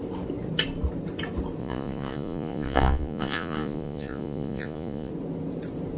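A person chewing and biting into fried shrimp: faint soft crunches and small clicks, the loudest about two and a half seconds in.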